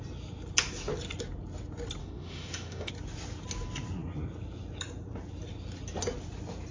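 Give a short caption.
Cutlery clinking against plates during a meal.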